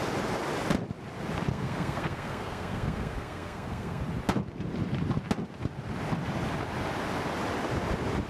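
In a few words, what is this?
fireworks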